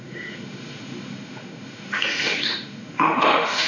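A person tasting red wine from a glass: two short, airy draws of breath and wine, about a second apart, the second louder.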